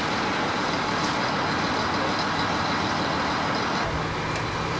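Steady running of a large truck engine under a dense hiss. About four seconds in the sound shifts: it gets fuller in the lows and a low hum comes in.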